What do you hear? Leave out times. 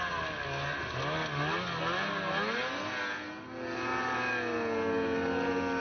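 Two-stroke snowmobile engine revving up and down as the sled is ridden through deep powder.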